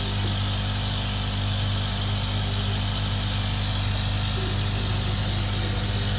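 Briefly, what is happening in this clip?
Steady hum of an electric aeration blower with an even hiss of air bubbling into the water of a biofloc fish tank.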